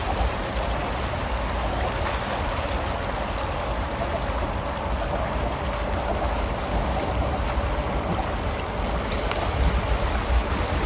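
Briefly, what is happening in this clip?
Small sea waves lapping and washing steadily against a rocky shore.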